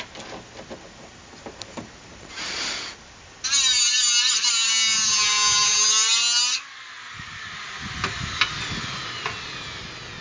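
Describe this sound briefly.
Scattered small clicks and knocks.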